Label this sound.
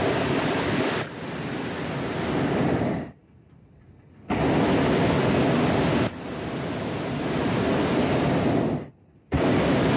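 balloon burner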